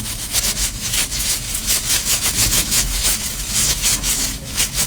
Soundscapes > Nature
Leaves Rustling
Foley sound made by rubbing crumpled paper balls against one another
Leaf-rustle, bush-rustling, leaves